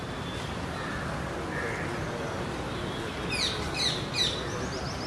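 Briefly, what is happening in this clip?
Birds calling.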